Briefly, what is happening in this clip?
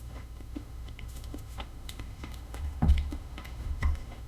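Close-miked chewing of a mouthful of food, with small scattered clicks and taps of a wooden fork against a plate and a couple of soft low thumps.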